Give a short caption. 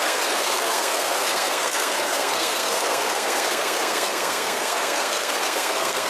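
Steady rain falling: a dense, even hiss of countless small drops that holds level without pause or change.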